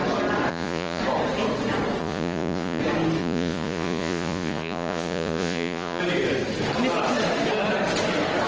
cologne, orangerie im volksgarten
publikum vor einer auffuehrung
project: social ambiences/ listen to the people - in & outdoor nearfield recordings